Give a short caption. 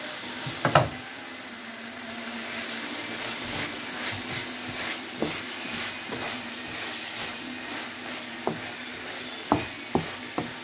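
Chicken and vegetable stir-fry sizzling in a frying pan.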